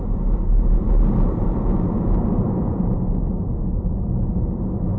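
A ship's explosion and fire heard through a dashcam's microphone inside a car: a loud, continuous low rumble with no single sharp bang, a little louder about a second in.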